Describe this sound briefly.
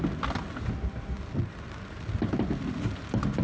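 Aerial firework shells bursting in a series of irregular booms and cracks, with a rumble underneath.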